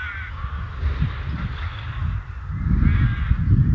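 Bird calls: a short harsh call right at the start and another around three seconds in, over a low, uneven rumble.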